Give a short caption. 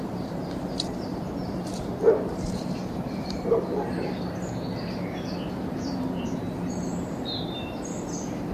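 Small birds chirping and singing now and then over a steady low hum and general outdoor background noise, with a few brief louder calls or knocks.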